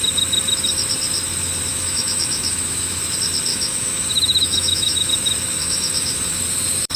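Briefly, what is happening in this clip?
Night insects calling together in a steady high-pitched chorus.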